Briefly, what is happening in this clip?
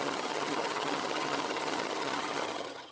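Brother serger running at speed, its needles and knife stitching and trimming the edge of a double layer of microfiber fabric with a fast, even chatter.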